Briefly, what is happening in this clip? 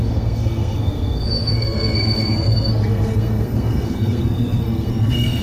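Double-stack container freight train rolling past: a steady low rumble of the wheels on the rails.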